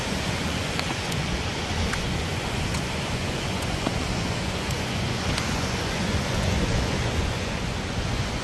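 Strong wind buffeting the microphone over the steady wash of rough surf breaking on the shore.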